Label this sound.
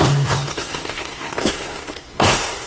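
chopping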